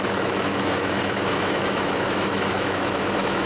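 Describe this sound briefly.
Helicopter engine and rotor noise heard from inside the cabin: a steady drone with a thin high whine over it.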